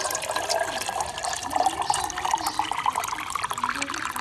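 Water pouring in a steady stream from a hose into a metal pot, splashing as the pot fills.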